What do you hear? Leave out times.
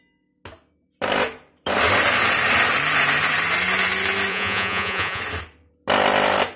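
Kenstar mixer grinder running in pulses, grinding wood apple pulp with jaggery and cardamom into a thick paste without water.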